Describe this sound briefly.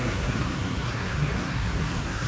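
Cars driving past on the road alongside, a steady traffic noise with a low engine hum.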